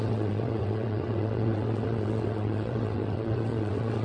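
Steady low hum of a bathroom exhaust fan, an even drone with a few steady overtones. A brief rustle comes at the very start.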